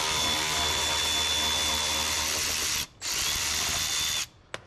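Power drill spinning steadily to back out a screw, with a steady whine. It stops for a moment about three seconds in, runs again for about a second and cuts off, then two small clicks follow.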